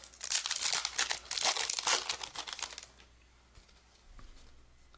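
Wrapper of a 1992 Pinnacle baseball card pack being torn and crinkled open by hand. The crackling stops about three seconds in, leaving faint handling noise.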